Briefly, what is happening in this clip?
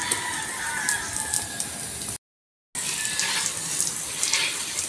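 Water spraying from a garden hose nozzle onto a window frame and glass: a steady hiss with small splashes and drips.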